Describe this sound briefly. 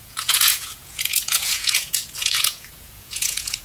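Plastic piping bags crinkling and crackling as they are squeezed, with sticky crackles of glitter-filled glue pressed onto a glittery slime base. The crackles come in irregular bursts with short pauses between them.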